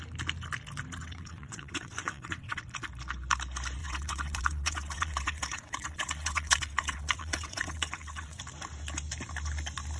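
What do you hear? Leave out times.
A dog eating soupy rice from a bowl close to the microphone: a steady run of quick wet smacks and chewing clicks, with a low rumble underneath.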